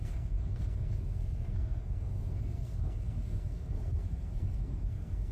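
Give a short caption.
Steady low rumble of a car driving, heard from inside the cabin.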